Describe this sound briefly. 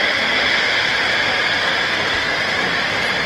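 H0-scale model freight train running along the layout: the locomotive's motor and the wheels rolling on the track make a steady rolling noise.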